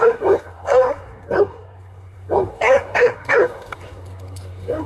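Dog barking repeatedly, about two to three barks a second, with a pause of about a second near the middle before the barking resumes.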